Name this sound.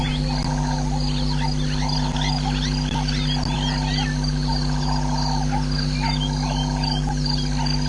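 frog chorus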